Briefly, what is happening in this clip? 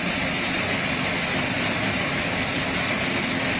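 Steady machinery drone of a quayside crane working a remote-controlled clamshell grab in a ship's bulk cargo hold.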